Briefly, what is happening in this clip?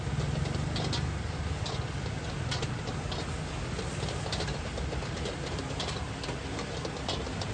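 Gas stove burner running steadily with a low rumble, with frequent quick metal clinks and clatter of cooking utensils on pans.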